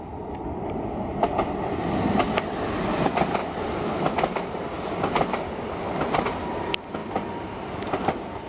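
Newag Impuls 45WE electric multiple unit passing close by, its wheels clicking over the rail joints above a steady rumble that swells as the cars go past.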